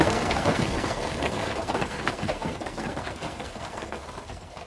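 A flock of young racing pigeons shuffling and pecking feed in a loft: many small irregular taps and scuffles that fade out steadily toward the end.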